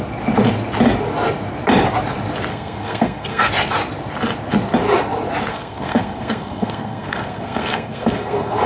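Wooden spoon stirring and scraping a thick cream sauce around a non-stick frying pan, in soft irregular strokes with one sharper knock about one and a half seconds in.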